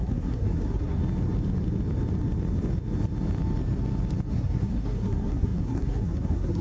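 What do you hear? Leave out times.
Jet airliner cabin noise heard from a window seat over the wing in flight: a steady, heavy rush of engine and airflow noise with a faint constant whine.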